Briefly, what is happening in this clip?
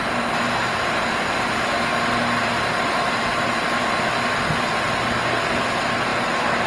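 Arno Ultra Silence Force VD40 40 cm fan on medium speed.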